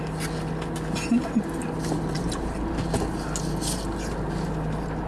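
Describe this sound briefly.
Steady low hum of a car running inside its closed cabin.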